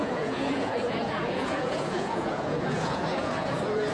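Indistinct chatter of several people talking at once, with no single voice clear enough to make out.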